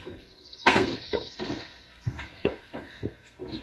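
A series of short, irregular knocks and clicks, about three a second, the loudest a sharp knock about a second in.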